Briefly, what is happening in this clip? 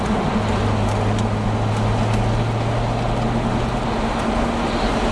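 Car engine and tyre noise on a wet road heard from inside the cabin, a steady hum whose low pitch rises and falls several times as the speed changes.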